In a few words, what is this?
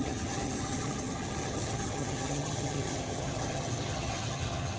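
freight train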